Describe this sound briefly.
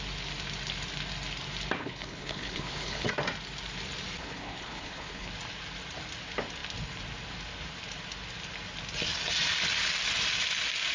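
Ginger, garlic and onion sizzling in hot oil in a pan while being stirred, with scattered ticks and a few sharp clicks of the utensil on the pan.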